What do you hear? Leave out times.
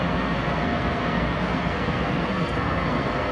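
EMC500-series electric multiple unit standing at the platform, giving a steady hum with a few faint steady tones and no change in pitch.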